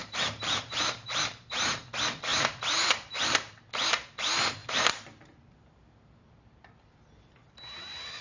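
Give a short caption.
Cordless drill drilling out pop rivets in a tiller's sheet-metal fender.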